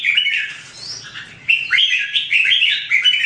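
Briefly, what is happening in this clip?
Red-whiskered bulbuls singing.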